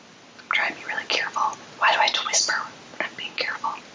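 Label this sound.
whispering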